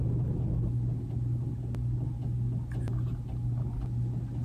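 A steady low hum, with a couple of faint clicks about two and three seconds in as paper strips are handled against a hot glue gun's nozzle.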